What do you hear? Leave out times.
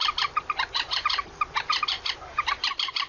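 Common moorhen calling: short notes repeated in quick runs, a few notes at a time.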